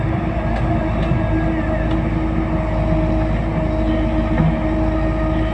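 JCB backhoe loader's diesel engine running steadily under load, with a held hydraulic whine as the arm digs.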